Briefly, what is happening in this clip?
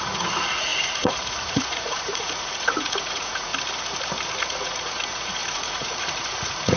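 Scuba diver breathing through a regulator underwater.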